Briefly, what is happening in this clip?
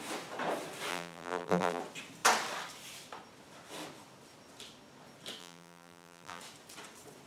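Handling noises as a soft fabric cooler bag is set on a rigid foam board and a strap is pulled around it: fabric rustles, scrapes and swishes of the strap.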